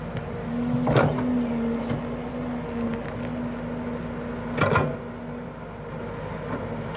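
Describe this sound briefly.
Caterpillar tracked hydraulic excavator's diesel engine running under load with a steady hum that swells and eases as it works the soil.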